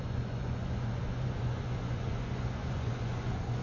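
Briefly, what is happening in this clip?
Street traffic ambience: a steady low hum.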